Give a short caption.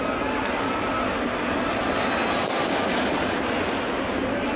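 Ballpark crowd murmur with voices in it. A sharp crack.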